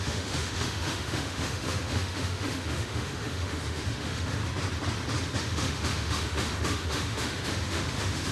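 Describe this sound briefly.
Freight cars of a long mixed manifest train rolling past.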